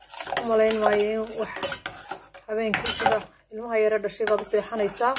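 Slotted metal spoon stirring and scraping around a stainless-steel saucepan of hot turmeric milk, clinking against the pot. Between the clinks come several drawn-out squeaks.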